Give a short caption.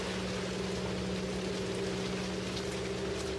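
Steady rain falling.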